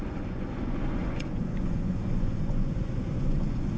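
Car driving along a road, heard from inside the cabin: a steady low rumble of engine and tyres, with one faint tick about a second in.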